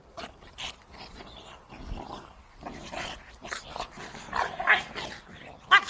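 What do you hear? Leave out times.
Central Asian Shepherd Dog puppies play-fighting.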